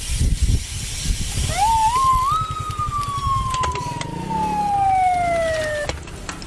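A siren winds up in pitch over about a second, then slowly sinks for about three and a half seconds before cutting off abruptly. Wind rushes on the microphone underneath.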